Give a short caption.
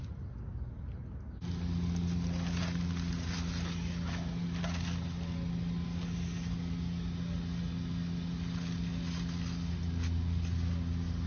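A nearby engine running steadily with a low hum.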